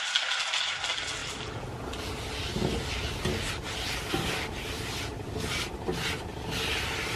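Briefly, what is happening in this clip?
A folded paper towel wiping and rubbing over a cast iron skillet, with repeated scraping strokes.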